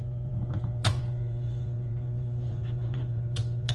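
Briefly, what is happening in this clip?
Sharp little clicks of a plastic spudger tool working the small latches of a laptop's ribbon-cable connectors, five in all and spread out, over a steady low electrical hum.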